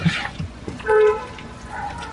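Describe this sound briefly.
Bare hands squeezing and rubbing a thick masala paste into a whole raw chicken in a steel bowl: faint wet squelching and small clicks.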